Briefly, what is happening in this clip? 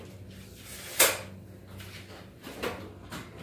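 Clicks and clatters of hand work.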